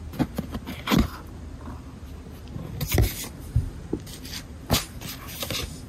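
Stiff photocards handled over a paper album: light card-and-paper rustles and small clicks, with two sharp taps, about half a second in and a little past two and a half seconds in.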